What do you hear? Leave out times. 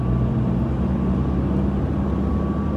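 Car driving, heard from inside the cabin: a steady low engine hum with tyre and road noise.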